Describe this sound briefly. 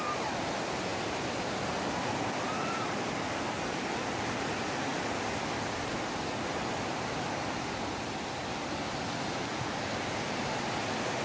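Swollen flash-flood torrent of muddy water rushing, with heavy rain falling; a loud, steady rush with no breaks.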